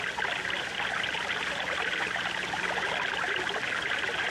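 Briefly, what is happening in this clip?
Steady rushing and trickling of river water.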